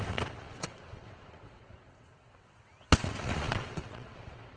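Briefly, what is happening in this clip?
Aerial fireworks display.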